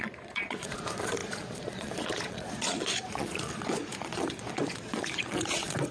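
Steel spoon stirring chocolate cereal in milk in a stainless steel bowl: irregular clinks of spoon against the bowl, about two a second, with wet sloshing of milk and cereal.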